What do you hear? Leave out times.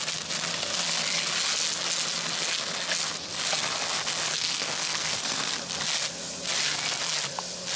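Battery-powered string trimmer running steadily, its line shredding tall grass and weeds in a continuous dense hiss over a low motor hum. The sound dips briefly many times as it works.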